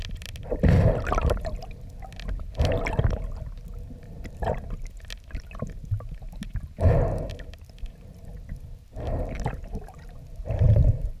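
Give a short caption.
Underwater sound from a camera mounted on a speargun during a freedive descent.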